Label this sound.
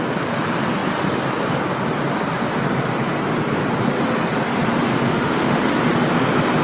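city traffic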